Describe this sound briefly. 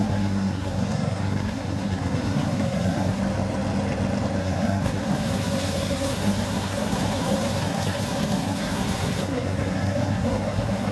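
Porsche 911 GT3 Cup race car's flat-six engine idling steadily.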